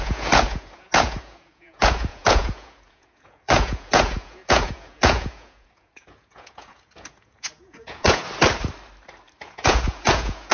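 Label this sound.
pistol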